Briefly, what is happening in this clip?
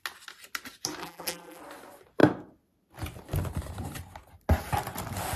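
Packaging being handled: a plastic bag crinkling and rustling, with cardboard box flaps scraping.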